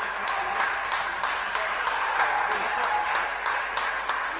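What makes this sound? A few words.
table tennis ball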